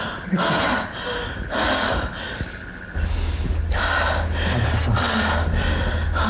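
A woman in labour breathing hard through contractions: a series of heavy, gasping breaths, roughly one a second, with a few short low moans. A steady low hum comes in about halfway through.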